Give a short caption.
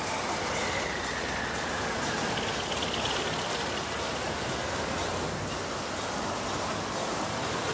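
Tuned Mercedes-AMG CLS 63 with a twin-turbo V8 and an Fi aftermarket exhaust, accelerating past and away with a loud, continuous exhaust note. A tone in the sound falls in pitch as the car pulls away.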